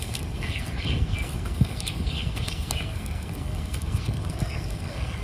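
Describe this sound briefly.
Small open wood fire burning under a whole eggplant, crackling with scattered sharp clicks, over a low steady rumble.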